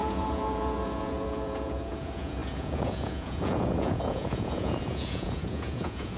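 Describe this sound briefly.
SRY freight train.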